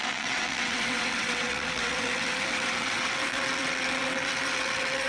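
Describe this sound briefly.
Forage harvester running steadily while cutting and chopping standing maize for silage: a loud, constant machine drone with a steady hum that wavers only slightly in pitch.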